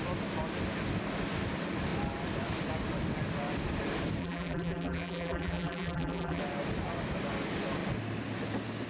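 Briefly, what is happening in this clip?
A motor fishing boat running at speed: a steady engine drone under the rush of water along the hull and wind buffeting the microphone.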